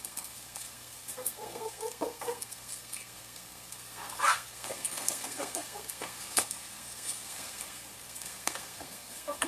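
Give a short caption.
A flock of backyard hens clucking softly, in scattered short calls, with a few sharp clicks in between.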